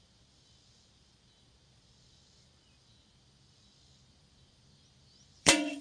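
A single shot from a Savage Mark II FVSR .22 LR rifle firing a standard-velocity round: one sharp crack near the end, with a short ringing tail. A faint steady insect buzz runs underneath.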